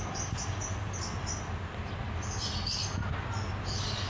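Small birds chirping: a quick run of short, high chirps in the first second and a half, then more scattered chirps, over a faint low background rumble.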